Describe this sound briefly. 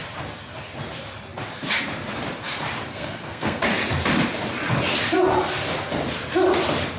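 Martial-arts point sparring with padded gloves and foot gear: about eight irregular sharp thuds and slaps of strikes and stamping feet, with a few short shouts in between.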